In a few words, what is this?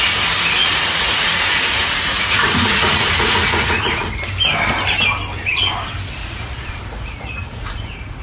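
birds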